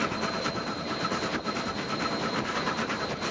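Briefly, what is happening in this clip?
Train running along the track, heard from on board: a steady rumbling running noise with scattered sharp rail clacks and a thin steady high whine.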